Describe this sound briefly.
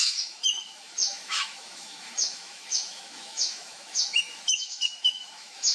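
Drongo calling.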